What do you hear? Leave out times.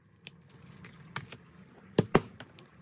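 Hands handling leather and tools at a workbench: scattered rustling and scraping with several sharp clicks.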